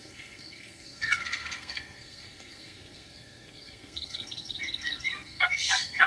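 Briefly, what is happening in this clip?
Wild turkey gobbler gobbling.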